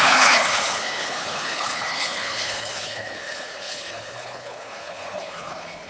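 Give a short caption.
Turboprop turbine engine of an RC scale Embraer T-27 Tucano model flying past.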